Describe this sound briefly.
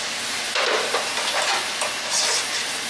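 Irregular light clicks and knocks of small plumbing parts and a hand tool being handled while PEX tubing and fittings are fitted to a water heater, about a dozen separate taps with short pauses between them.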